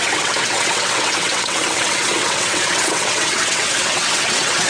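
Steady rush of running water in an aquaponics system, with no change in level.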